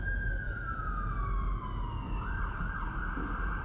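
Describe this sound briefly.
Emergency vehicle siren wailing.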